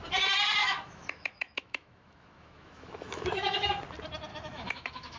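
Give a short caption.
Goats bleating.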